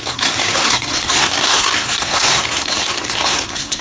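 Plastic foil wrappers of HeroClix booster packs crinkling as the packs are handled and opened: a dense, continuous run of crackles.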